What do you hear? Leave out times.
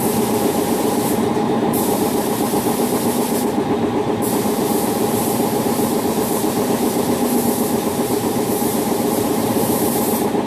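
SATA 5000 RP compressed-air spray gun hissing in long trigger pulls while paint is sprayed.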